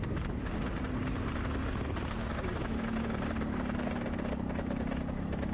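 Motor scooter running steadily at riding speed, its engine a steady hum, under low rumbling wind buffeting on the microphone.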